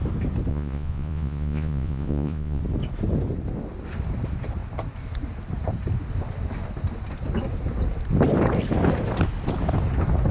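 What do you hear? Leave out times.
Vehicle driving on a rough dirt track: a steady low rumble of engine and tyres with wind buffeting the microphone and small rattles.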